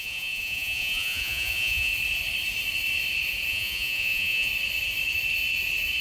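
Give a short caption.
Steady high-pitched chorus of insects in the trees, droning without a break.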